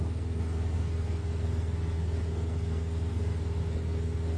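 Cessna 172's piston engine and propeller running steadily in cruise flight, a constant low drone heard from inside the cabin.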